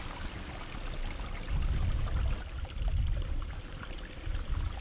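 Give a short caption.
Breaded chicken skewers deep-frying in a pot of hot oil, a steady dense sizzle full of fine crackling pops.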